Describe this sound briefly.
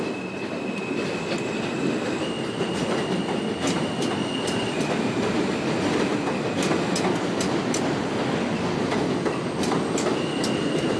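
R160A subway train pulling out and passing close by on elevated track.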